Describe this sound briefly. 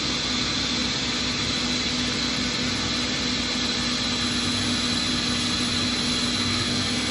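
Boxford BUD metal lathe switched on and running steadily, with a steady hum and a high whine, while a parting tool cuts into the spinning brass stock to part off the lid.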